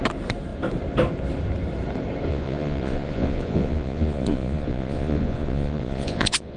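Passenger train running, heard from inside the carriage: a steady rumble of wheels on rail, with a few sharp clicks about half a second in and again near the end.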